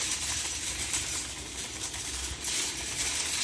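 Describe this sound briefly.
Empty wire-basket shopping cart rattling and clattering as it is pushed across rough asphalt, its wheels rumbling underneath.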